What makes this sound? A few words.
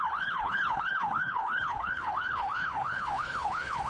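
police siren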